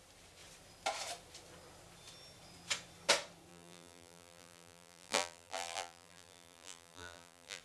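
Metal drywall knife scraping and clicking against a plastic mud pan and the ceiling patch while setting compound (quickset) is worked on: a string of short, sharp scrapes and clacks at irregular intervals.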